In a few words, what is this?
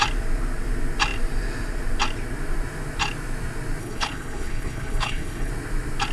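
clock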